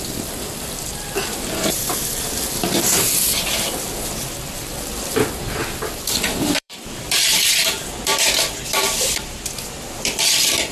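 Perforated metal ladle stirring and scraping wet, half-cooked biryani rice in a large metal pot, with clanks of the ladle against the pot's side. The sound breaks off for an instant about seven seconds in, and the scraping and clanking are busier after that.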